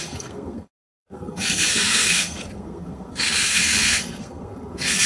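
LEGO Mindstorms NXT servo motors whirring as the robot drives in runs of about a second, stopping and starting several times. The motors cut out when a hand comes close to the ultrasonic sensor and run again at 50% power when it moves away.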